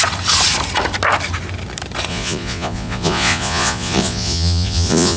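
Pages of a hardcover picture book turning and the book being closed, with paper rustling and crinkling, followed by a few soft taps and knocks as the book is handled.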